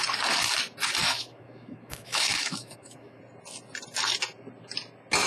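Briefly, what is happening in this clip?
Several short bursts of crunching, crinkling noise close to the microphone.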